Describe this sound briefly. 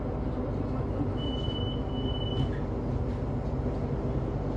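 Steady cabin rumble inside a Solaris Trollino 12 IV electric trolleybus as it runs, with scattered light clicks and rattles.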